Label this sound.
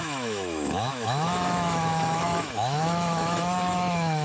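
chainsaw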